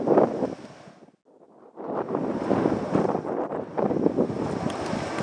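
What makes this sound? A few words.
wind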